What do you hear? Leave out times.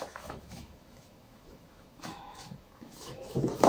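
Picture books being handled and set onto a wooden bookstand: scattered light knocks and paper rustling.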